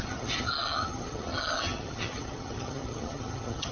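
Two soft, breathy gasps from a young girl, a little under a second apart, in near silence; a faint click near the end.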